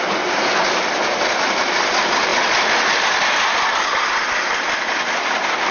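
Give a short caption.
Container wagons of a long freight train rolling past, a steady rumble of wheels on rail with repeated clicking over the rail joints.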